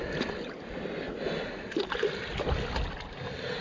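Rock-pool water sloshing and splashing as gloved hands reach under the surface among kelp to feel under a rock, with a few small knocks about halfway through.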